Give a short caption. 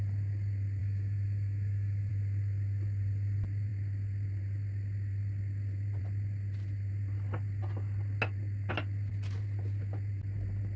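Steady low hum in a kitchen, with light handling sounds of dough balls being dipped in sesame and set on a baking tray.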